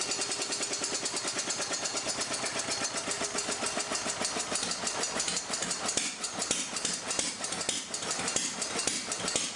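Fairbanks-Morse Z Style D single-cylinder stationary engine running with its idle turned up, a rapid, even beat of firing strokes. From about halfway the beat grows more uneven, with sharp clicks.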